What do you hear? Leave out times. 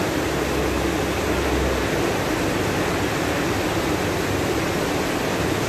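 Heavy rain pouring steadily onto a street and rooftops: a dense, even hiss.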